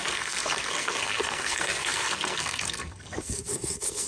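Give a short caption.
Wet clinks, knocks and scraping as a sludge-coated iron horseshoe, just out of an electrolysis rust-removal bath, is handled on a metal tray.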